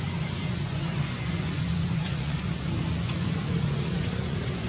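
Steady low engine-like hum under a constant hiss.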